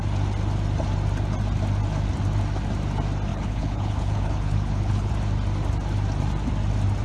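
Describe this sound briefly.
A boat motor running steadily under way, a low even hum with a wash of wind and water noise.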